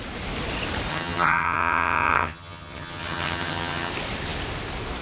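Surf breaking and washing over rocks, with one long excited yell from a person about one and a half seconds in.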